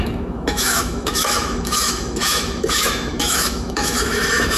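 A spoon scraping cake batter out of a mixing bowl into a round cake pan, in short repeated strokes about two a second.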